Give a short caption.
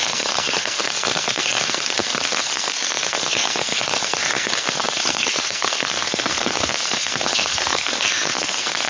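Steady rain falling into puddles of standing water on a flooded lane and grass: a dense, even patter of drops hitting water.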